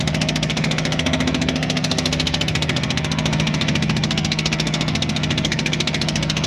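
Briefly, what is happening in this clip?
Small fishing boat's engine running steadily and close at an even speed.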